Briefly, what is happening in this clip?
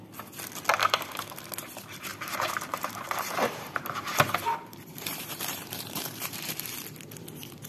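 Tissue paper wrapping crinkling and rustling as it is handled and unwrapped, in irregular spells.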